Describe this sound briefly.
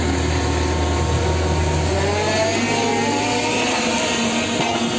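Diesel engines of road-paving machinery, a Caterpillar vibratory road roller among them, running steadily.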